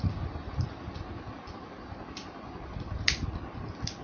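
Plastic Transformers Combiner Force toy figures being handled and fitted together: a few sharp plastic clicks, the loudest about three seconds in, over soft handling knocks.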